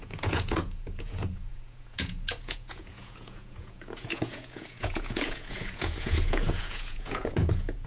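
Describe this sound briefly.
Hands opening and handling a 2022 Leaf Trinity Football card box.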